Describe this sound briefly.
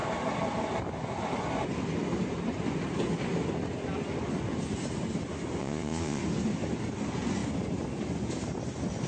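Electric suburban local train (EMU) heard from inside the coach, running with a loud, steady rumble of wheels on rail.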